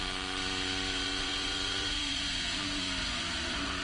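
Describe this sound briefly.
Aprilia RSV4 V4 motorcycle engine in a Thunder GB08 race prototype, heard onboard through a lap.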